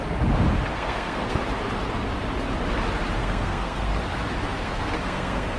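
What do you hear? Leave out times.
Steady rushing noise of a flooded street.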